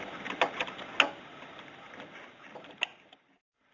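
Three short, sharp clicks and taps from hands handling the radiator hose and fittings under the hood, over a steady hiss that fades away near the end.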